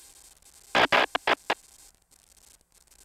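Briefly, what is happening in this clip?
Cockpit radio and intercom audio on the HUD recording.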